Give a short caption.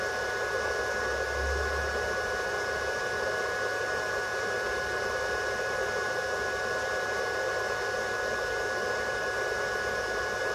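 Steady fan-like whirring hiss with a few constant high whining tones, unchanging throughout.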